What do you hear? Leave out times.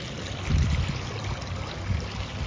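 Small stream running and trickling over rocks, a steady, even water sound.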